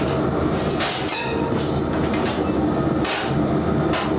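Field kitchen machinery running with a steady low hum, with metal lids and pans clattering several times.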